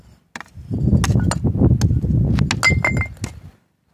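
Rock fragments clinking and knocking against rock in a quick irregular series, one strike ringing briefly with a clear tone, over a low rumble.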